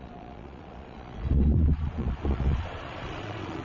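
Irregular low rumbling buffets of wind or handling noise on a handheld microphone: a burst of about a second and a half starting a little before halfway, over a faint steady low background hum.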